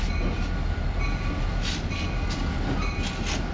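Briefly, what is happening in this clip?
Four EMD GP38 and GP40 diesel locomotives running light with no cars, passing close by.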